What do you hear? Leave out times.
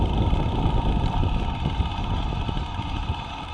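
Riding noise from a Space Scooter on pavement.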